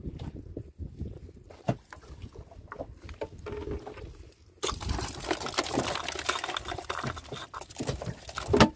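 Water splashing and knocking around a small boat while a fishing net is worked, with scattered knocks in the first half and a stretch of heavier, noisier splashing from about halfway in that peaks in a loud burst near the end.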